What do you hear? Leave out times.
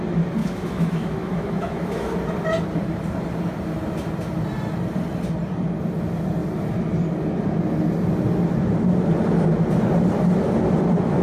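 Tobu 30000 series electric train running through a subway tunnel, heard in the gangway between its two coupled units.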